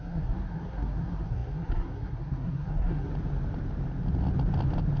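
Steady low rumble of a car's engine and tyres heard from inside the cabin while it drives slowly, with a single sharp knock about one and a half seconds in and a run of light ticks near the end.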